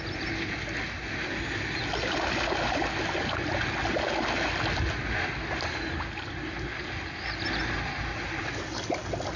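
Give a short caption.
Spawning carp splashing and thrashing at the surface of a shallow stream, in irregular spells over the steady run of the water.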